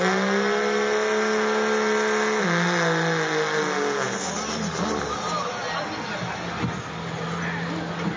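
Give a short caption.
Diesel Ram pickup at full throttle pulling a weight-transfer sled.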